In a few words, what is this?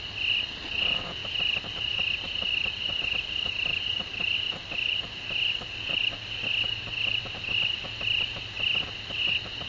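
insects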